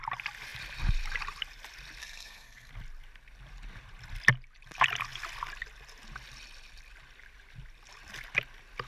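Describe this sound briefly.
Small lake waves sloshing and splashing against a waterproof camera held at the water's surface, washing over the lens in irregular surges with a gurgling wash between them.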